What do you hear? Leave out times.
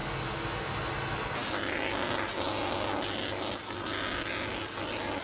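Tesla coil sparks arcing through the air.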